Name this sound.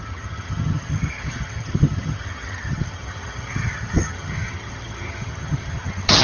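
crow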